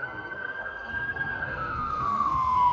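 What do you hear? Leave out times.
Emergency vehicle siren wailing as the unit approaches: the tone holds high.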